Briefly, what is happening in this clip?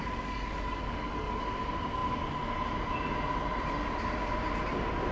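MRT Blue Line metro train heard from inside the car.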